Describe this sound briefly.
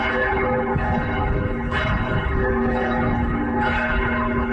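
Full peal of four swinging church bells ringing together, their strikes overlapping in a continuous, unbroken clangour.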